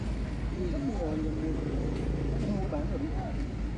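People talking in the background, with a couple of short stretches of voice, over a steady low rumble.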